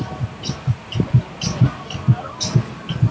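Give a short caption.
Footsteps of a person walking on a paved promenade, picked up close by a body-carried camera.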